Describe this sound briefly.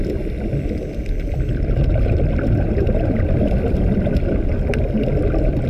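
Underwater sound picked up through a GoPro's waterproof housing: a steady, muffled low rumble of moving water with faint scattered clicks.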